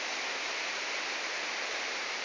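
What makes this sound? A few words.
water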